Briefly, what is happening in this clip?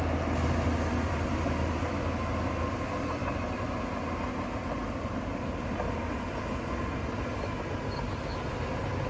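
Shantui crawler bulldozer's diesel engine running steadily under load as it pushes dirt.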